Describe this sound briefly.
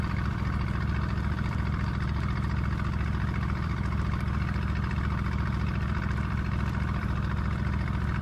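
Mercedes-AMG GT S twin-turbo V8 idling steadily through its AMG Performance Exhaust, heard at the tailpipes, with no revving.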